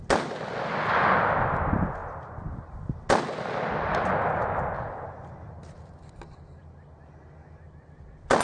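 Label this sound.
rifle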